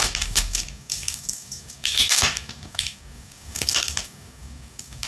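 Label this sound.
slime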